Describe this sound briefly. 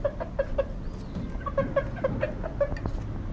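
Chickens clucking: short, low clucks in quick runs of several, about four runs with pauses between.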